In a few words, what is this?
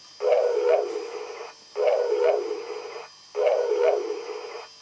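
voice box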